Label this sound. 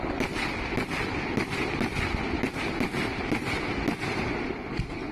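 fireworks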